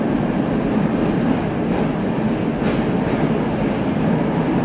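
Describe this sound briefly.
Subway train sounding its horn as it comes into the station.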